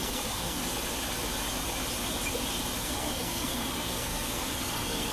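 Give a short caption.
Steady rushing of running water, unbroken and even, with a faint low hum underneath.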